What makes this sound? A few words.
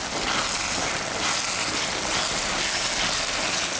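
frying food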